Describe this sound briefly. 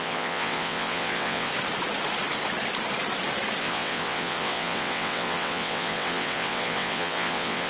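Spring water flowing out of a clear spring-fed pool: a steady, even rush of running water.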